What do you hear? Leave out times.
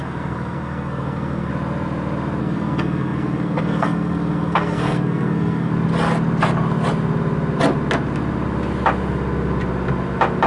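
A steady low hum with slowly shifting pitch, with scattered light clicks and taps as a leather pattern template and a piece of elephant leather are handled on a plastic cutting mat.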